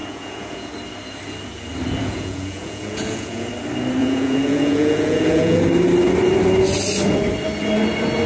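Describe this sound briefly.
Transperth electric multiple unit pulling away from the platform.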